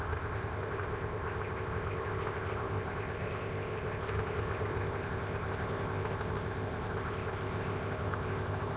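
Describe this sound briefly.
Forklift engine idling steadily.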